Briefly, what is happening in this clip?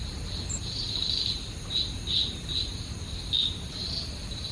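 Crickets chirping at night: many short, irregular high chirps over a steady high-pitched insect trill.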